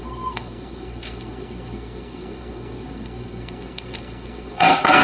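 Scissors snipping the tag ends of monofilament fishing line, a few faint small clicks, then two loud clunks close together near the end as the scissors are put down on the table.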